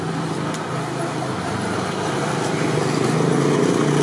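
A motor vehicle's engine running steadily and drawing nearer, growing louder to a peak near the end and then starting to fade, as it passes.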